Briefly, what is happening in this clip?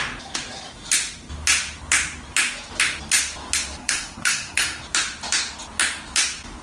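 Sharp metallic clicks from a length of spiral wire binding being worked in the hands.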